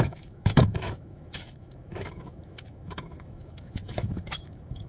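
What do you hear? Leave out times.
Knife cutting and scraping the tough skin off a whole pineapple: irregular crunching strokes through the rind and knocks on the cutting board.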